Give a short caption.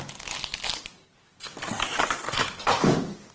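Foil-wrapped Topps Chrome Formula 1 trading-card packs crinkling and rustling against their cardboard box as they are pulled out and stacked.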